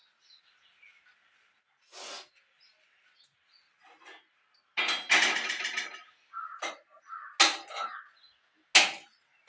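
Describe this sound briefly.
Steel kitchen utensils clattering and knocking as they are handled and set down on a counter.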